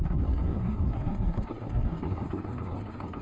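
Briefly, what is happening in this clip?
A small boat's engine running steadily.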